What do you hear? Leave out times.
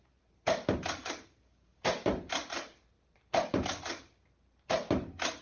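Nerf Rival Takedown pump-action foam-ball blaster being pumped and fired over and over.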